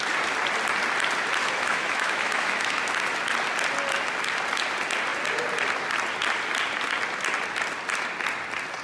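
A crowd applauding: many hands clapping at once in a dense, steady patter that tails off near the end.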